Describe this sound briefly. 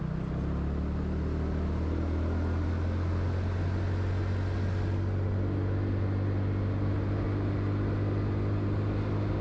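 Yamaha Mio scooter's small single-cylinder four-stroke engine running while riding, with steady road noise.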